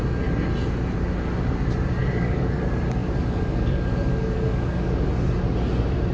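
New York City subway train rumbling into the station, a steady, loud low rumble of wheels and motors on the track.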